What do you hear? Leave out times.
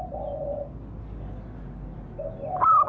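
Zebra dove (perkutut) calling.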